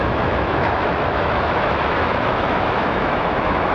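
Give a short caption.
Aircraft engine noise, a steady rushing sound at an even level throughout.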